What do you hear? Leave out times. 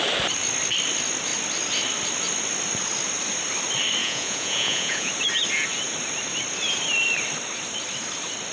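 Shallow river rushing over a rocky bed.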